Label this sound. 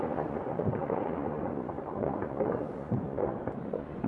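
fireworks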